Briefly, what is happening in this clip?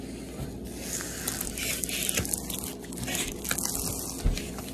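Rustling and crinkling handling noise with a few light knocks scattered through it.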